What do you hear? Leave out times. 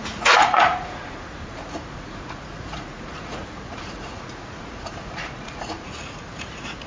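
Scattered metallic clinks and knocks of an old outboard motor's carburetor air box and hand tools being handled as the box is taken off.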